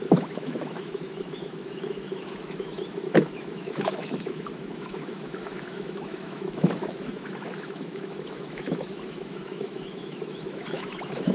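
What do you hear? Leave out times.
Sounds of a fishing kayak on the water: a steady low wash with scattered light knocks and clicks.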